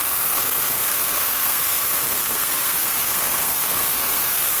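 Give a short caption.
Electric RC car driving fast over asphalt, heard from a camera mounted on the car: a steady hiss of tyre and drivetrain noise with a faint, even whine running underneath.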